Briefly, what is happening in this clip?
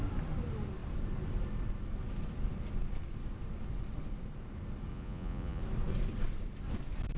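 Hino HU3K city bus engine running as the bus drives, heard from inside the cabin, its pitch rising and falling.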